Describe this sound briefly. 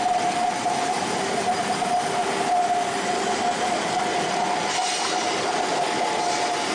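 Machinery of a polystyrene picture-frame moulding extrusion line running steadily: a constant mechanical rush with a steady whine over it.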